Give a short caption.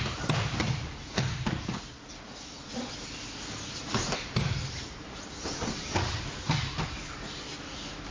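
Bodies landing on tatami mats in aikido throws and breakfalls.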